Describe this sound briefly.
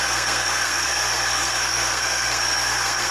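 Alexander Model 3A pantograph engraving machine running under power, its belt-driven spindle cutting an index mark into a German silver dial blank. A steady high whine runs throughout, with the cutting noise rising and falling a few times as the stylus is guided around the template.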